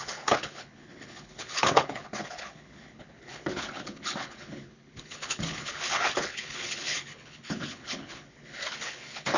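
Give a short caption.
Molded-pulp cardboard egg flats being handled and stood upright in a plastic storage tote: irregular scraping, rustling and light knocks of cardboard against cardboard and against the tub's plastic walls.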